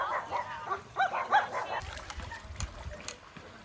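A dog yelping in a quick series of short, high calls for about the first two seconds, followed by a low rumble on the microphone.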